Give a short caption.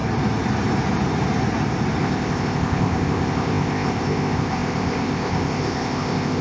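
Heavy road-paving machinery running steadily: the diesel engines of a tracked asphalt paver, a dump truck and a tandem roller, working together.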